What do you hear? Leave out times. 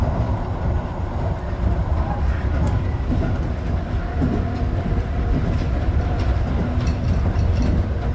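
Tobu 8000-series electric train running at speed between stations, heard from inside the leading car: a steady rumble of wheels on rail with the clack of rail joints, under a faint motor hum.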